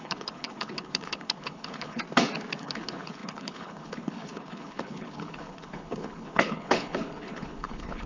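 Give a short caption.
Pony walking in harness, pulling a cart along a gravel track: hooves and wheels crunch on the stones, with scattered sharp knocks and rattles from the cart.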